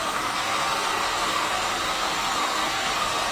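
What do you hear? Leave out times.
Electric hot air gun blowing steadily at its 400-degree setting: an even, unchanging rushing hiss.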